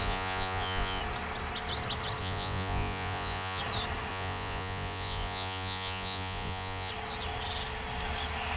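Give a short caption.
Small songbirds chirping and trilling in quick, high calls, over a steady low rumble of wind on the microphone.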